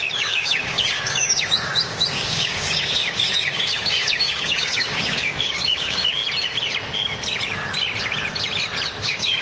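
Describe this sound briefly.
Common mynas fighting on the ground, giving a continuous stream of rapid, overlapping high calls and squawks.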